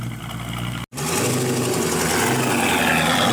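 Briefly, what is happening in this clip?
TVR 400SE's Rover V8 idling steadily.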